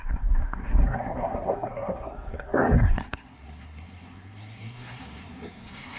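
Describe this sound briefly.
Swimming-pool water sloshing and splashing right at the camera, with a couple of sharp knocks.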